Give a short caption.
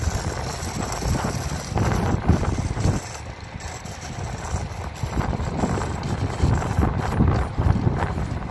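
Wind buffeting an outdoor phone microphone: a steady, rumbling rush with a few brief louder gusts.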